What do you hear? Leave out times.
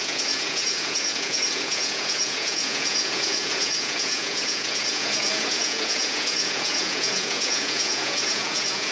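AGS-100 air gun slug (pellet) making machine running at full speed.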